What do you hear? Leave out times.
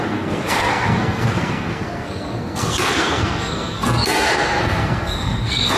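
Squash rally.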